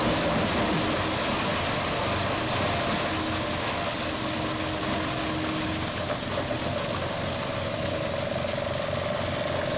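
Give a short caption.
Large industrial wood chipper and its log infeed conveyor running: a steady, loud machine drone with a humming tone.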